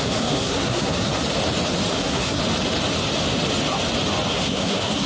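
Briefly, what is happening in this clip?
Flooded river rushing over rocks and a small weir: a steady, even noise of fast whitewater.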